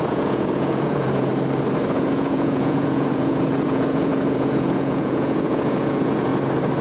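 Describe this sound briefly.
Robinson R44 helicopter heard from inside the cabin: the steady drone of its main rotor and six-cylinder Lycoming piston engine running, an even hum with several constant tones and no change in level.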